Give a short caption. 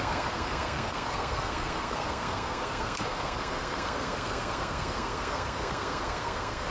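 Steady rush of creek water running over riffles.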